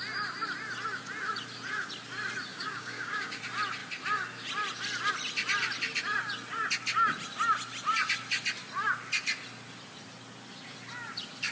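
A flock of birds calling over one another in many short, quick, arched notes, with clusters of harsher calls in the middle and again near the end, and a brief lull shortly before. A faint steady low hum runs underneath.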